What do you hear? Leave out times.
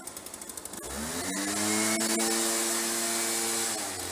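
Echo PB-500T backpack blower's two-stroke engine running at idle with a fast pulse.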